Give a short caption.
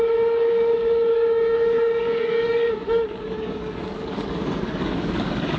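Steam whistle of class 01.10 express locomotive 01 1075, blown as one long blast.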